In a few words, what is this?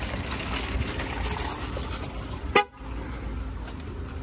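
car horn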